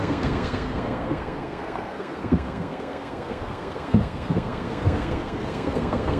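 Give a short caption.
Rushing water of a shallow, rocky river rapid as a canoe runs through it, with wind on the microphone.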